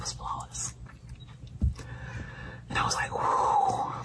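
A woman's breathy, whispered vocal sounds without clear words: a short one near the start and a longer, louder one in the last second. A brief low thump comes just before the middle.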